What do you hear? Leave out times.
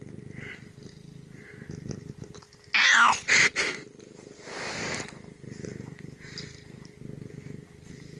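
Domestic cat purring steadily close to the microphone, broken by several short, louder sudden noises.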